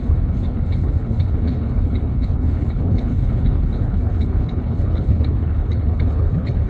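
Steady low road and wind rumble of a car driving at highway speed, heard from inside the cabin, with a faint regular ticking of about two to three ticks a second.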